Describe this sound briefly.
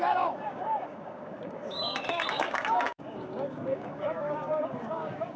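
Overlapping voices of spectators and players shouting and talking, a crowd's mixed chatter.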